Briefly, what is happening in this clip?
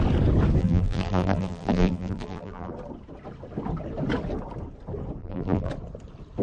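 Small boat drifting at sea: wind buffeting the microphone and water slapping against the hull, with scattered knocks.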